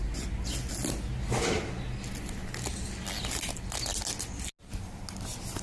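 Clear plastic shrink-wrap on a small cardboard box being slit with a blade and torn, crinkling in short irregular bursts.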